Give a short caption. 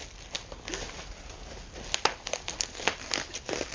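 Clear plastic wrapping crinkling and crackling in irregular bursts as it is pulled off a new bicycle frame.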